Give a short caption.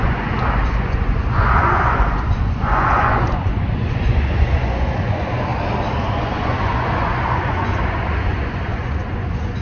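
A person chewing and eating pizza fast, close to the microphone, over a steady low background rumble.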